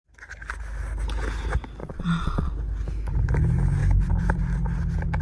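Rustling and several sharp clicks of handling. Then, about two and a half seconds in, a steady low car engine hum comes up, rising briefly in pitch before it holds level.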